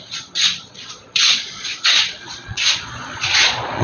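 A run of about eight soft scuffs and rustles, short and hissy, irregularly spaced.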